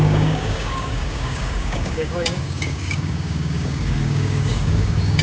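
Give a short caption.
Busy street-food kitchen.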